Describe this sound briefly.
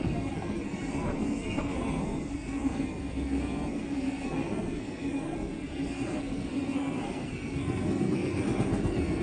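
Container wagons of an intermodal freight train rolling past close by at steady speed: a continuous rumble of steel wheels on rail with a steady hum and constant fine clicking from the wheels and couplings.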